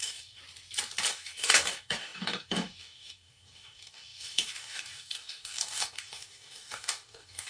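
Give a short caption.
A small packet being torn and crinkled open by hand.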